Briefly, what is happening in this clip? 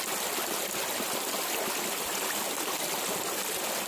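Shallow stream running over rocks, a steady wash of water.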